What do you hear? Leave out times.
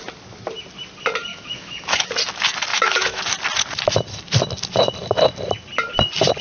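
Stone roller of an ammi grinding stone rolling over and crushing dried red chillies: an irregular run of scraping, crunching knocks, stone on stone.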